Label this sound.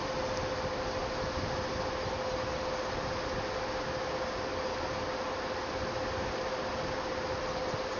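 wind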